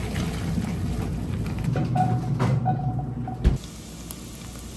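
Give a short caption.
A few light taps of a knife on a wooden cutting board.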